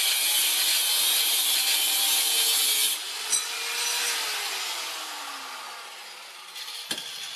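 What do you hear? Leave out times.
Angle grinder cutting through steel bar stock held in a vise.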